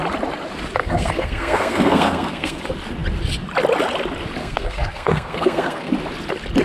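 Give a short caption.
Kayak paddle strokes.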